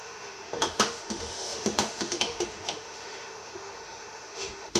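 A steel ladle clinking and scraping against a stainless steel pan as milk is stirred while it boils down for rabri. The sound is a string of light, irregular clicks over a faint steady hiss.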